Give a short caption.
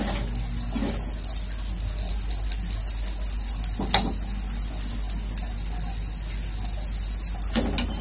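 Pancake batter with banana chunks sizzling faintly in a small nonstick pan on a gas stove.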